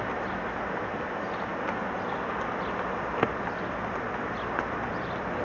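Steady outdoor city background noise in an open stone plaza, with a few faint taps and one sharper click about three and a half seconds in.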